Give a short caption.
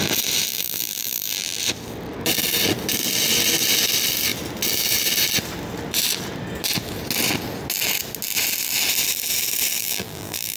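Stick-welding arc from a 2.5 mm electrode at 110 A, tack-welding a steel pipe to an elbow. The arc is struck with a few short snaps.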